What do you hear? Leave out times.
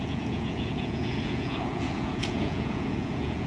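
Heavy machinery running with a steady drone and hum, with a few short knocks.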